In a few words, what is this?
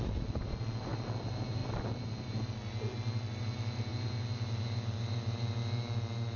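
drone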